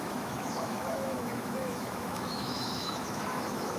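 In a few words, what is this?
bird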